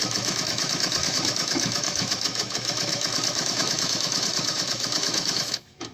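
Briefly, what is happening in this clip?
Manisha sewing machine stitching fabric at a steady fast rate, a rapid even ticking of the needle mechanism.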